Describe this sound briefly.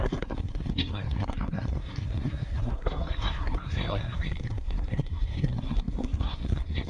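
Wind buffeting the microphone as a steady low rumble, with people talking in the background.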